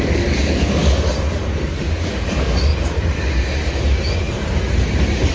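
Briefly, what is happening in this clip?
Freight train's covered hopper cars rolling past close by: a steady, loud rumble of steel wheels on rail with scattered clicks as the cars pass.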